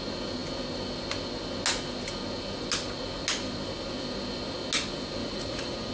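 Five sharp little clicks, spaced unevenly, as the soldering iron tip taps against the metal charging connector on the board. A steady bench hum with a faint high whine runs underneath.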